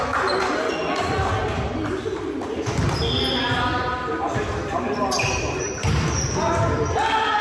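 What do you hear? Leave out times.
Indoor volleyball play in a large, echoing gym: the ball is struck and bounces on the hardwood floor again and again, with players' voices calling out throughout.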